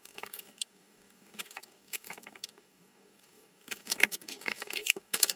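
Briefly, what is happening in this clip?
Guillotine paper trimmer cutting a strip of black card.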